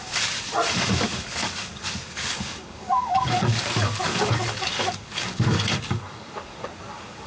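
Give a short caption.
Chickens clucking amid a run of knocks and clatters.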